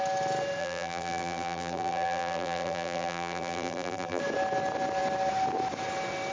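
Diesel locomotive horn sounding in long held notes, two pitches alternating and sometimes overlapping, as the train approaches, over a steady rumble of the train.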